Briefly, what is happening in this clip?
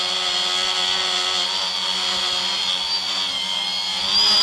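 Electric motors and propellers of a multirotor drone heard from a camera mounted on its frame: a steady, high-pitched whine made of several tones.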